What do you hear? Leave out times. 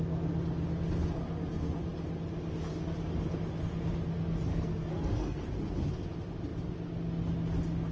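Mercedes-Benz Citaro C2 Hybrid city bus standing at a stop with its engine idling: a steady low hum with a constant drone that drops out briefly a couple of times.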